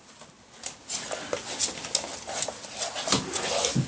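French bulldog puppy rummaging among bags on a wooden floor: scratchy rustling and clicks from its paws and nose against the bags, with two dull knocks near the end.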